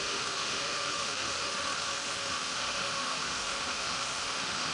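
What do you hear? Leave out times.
Race powerboat's engine running flat out at a steady pitch, heard from on board over a constant rush of wind and water.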